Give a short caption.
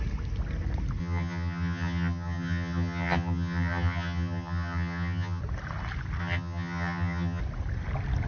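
Wind buffeting the microphone: a steady low rumble.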